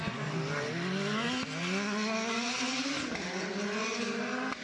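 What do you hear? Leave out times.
Autocross race buggies racing around a dirt track, their engines revving up and dropping back over and over through gear changes and corners.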